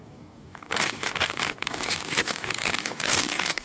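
Plastic biscuit packet crinkling as it is handled: a couple of faint clicks, then dense, irregular crackling from about a second in.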